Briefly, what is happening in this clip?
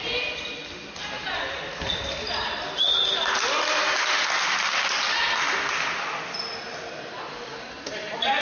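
Sounds of a women's handball match in a sports hall: the ball bouncing on the court floor and players and spectators shouting, with echo from the hall.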